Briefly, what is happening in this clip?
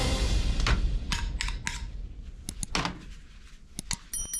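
Plastic toy guns and toy knives clacking and clicking against one another as they are handled and shifted in a cardboard box. Sharp knocks come in scattered clusters.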